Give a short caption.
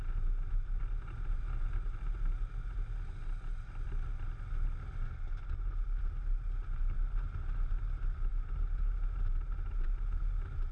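A touring motorcycle cruising steadily along a highway: constant wind rumble on the microphone over engine and road noise, with no change in speed.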